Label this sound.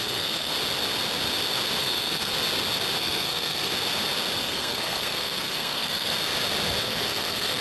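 surf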